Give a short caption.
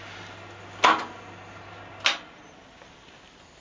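Small metal radio parts, potentiometers and a push-button switch bank, set down one at a time on a toaster oven's wire rack, clinking and knocking in separate short groups, with the knock of the oven's glass door.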